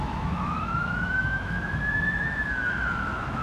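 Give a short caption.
Fire engine siren on a slow wail.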